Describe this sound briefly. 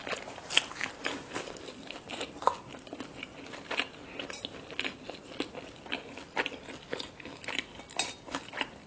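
Close-miked chewing of a mouthful of pan pizza crust: many short crisp crunches and wet mouth clicks, some louder bites now and then.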